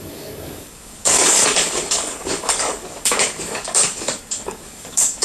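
A hand rummaging in a bag of crisps: the packaging crinkles and crackles in irregular bursts of noise, starting suddenly just over half a second in after faint room tone.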